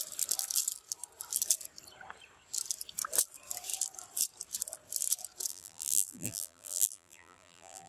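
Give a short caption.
Cast net being handled and gathered up over dry leaves and wet ground.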